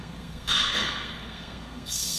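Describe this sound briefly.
A man breathing hard under a 225 lb barbell back squat.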